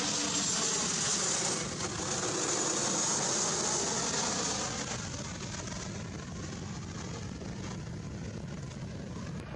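Jet airliner flying past: a loud, steady rushing roar whose tone sweeps as the aircraft passes, peaking about three and a half seconds in and easing off a little after.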